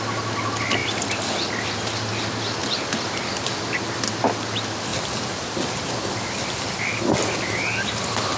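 Small birds chirping in short repeated calls over a steady outdoor hiss. Through it come a few sharp snaps and leaf rustles, the loudest near the end, as aronia (chokeberry) clusters are picked by hand from the bush.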